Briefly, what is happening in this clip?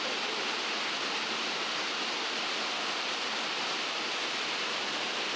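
Waterfall plunging into a rock pool, a steady, loud rushing of water.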